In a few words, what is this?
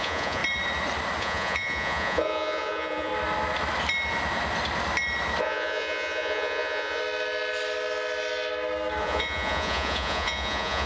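train horn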